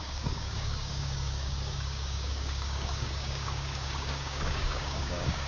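Steady rush of fast river water running over a riffle around an inflatable kayak, with a low, even rumble underneath.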